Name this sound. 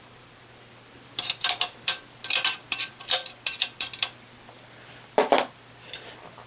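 hand tool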